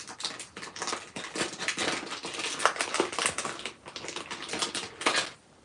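Thin origami paper rustling and crinkling as it is handled and folded: a run of faint, irregular crackles that dies away near the end.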